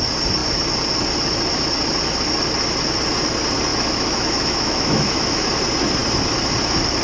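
Truck engine idling steadily, with a steady high tone above the rumble.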